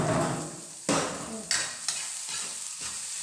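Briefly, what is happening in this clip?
Garlic and onion sautéing in oil in a pan, with a steady sizzle.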